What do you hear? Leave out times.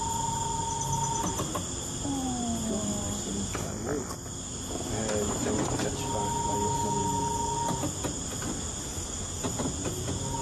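Night insect chorus: a steady, high-pitched trilling that keeps up without a break. Fainter, shorter tones and calls come and go underneath it.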